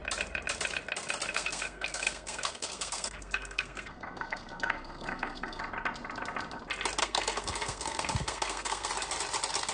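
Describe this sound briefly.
Glass marbles rolling along a carved wooden wave track, clicking against each other and clattering as they drop into a toy truck's basket.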